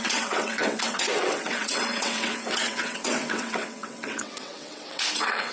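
A metal slotted spoon scraping and clinking against a steel kadhai as peanuts are stirred and scooped out while they roast. It makes quick clatters for the first few seconds, goes quieter, and a few knocks follow near the end.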